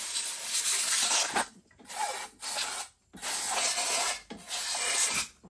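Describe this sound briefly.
New rubber handlebar grip being forced and twisted onto the handlebar over grip glue.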